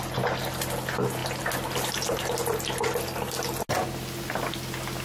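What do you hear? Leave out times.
Pork belly deep-frying in an electric deep fryer.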